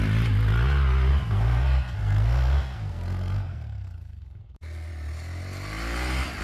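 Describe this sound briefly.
Motorcycle engine revving on an off-road trail, its pitch rising and falling with the throttle.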